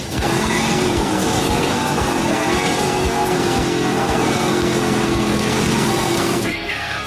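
Mud racing truck's engine running hard at high revs for several seconds, its pitch wavering slightly, then dropping off near the end.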